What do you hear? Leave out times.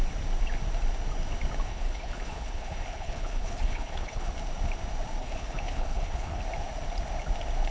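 Muffled, steady rush of creek current heard underwater, with a low rumble and a few faint clicks.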